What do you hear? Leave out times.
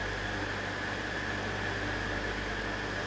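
Steady machinery drone in the engine room of the nuclear icebreaker Arktika: a constant low hum with a steady high whine over an even rush of ventilation and running plant.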